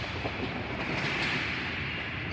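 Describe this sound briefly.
Play sounds of a ball hockey game: occasional sharp clacks of sticks and ball over a steady hiss of rink noise.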